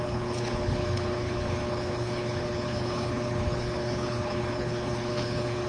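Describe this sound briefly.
Steady electrical hum made of several fixed tones.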